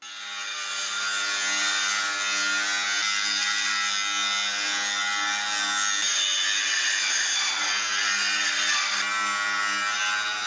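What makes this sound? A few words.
table saw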